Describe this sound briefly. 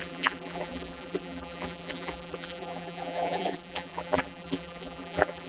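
A person drinking from a glass close to the microphone: gulps and swallows.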